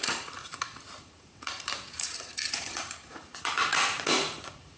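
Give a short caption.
Small hard plastic cases and toys being handled and opened: clicks, snaps and crackly rattling in about five separate bursts with quiet gaps between.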